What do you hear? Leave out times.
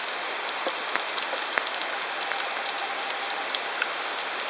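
Underwater crackle over a rocky seabed: a dense, irregular patter of tiny clicks over a steady hiss.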